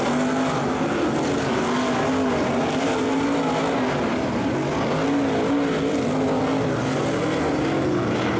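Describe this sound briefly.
Dirt late model race cars' V8 engines running at speed around a dirt oval, several cars on track at once, their engine notes rising and falling as they pass.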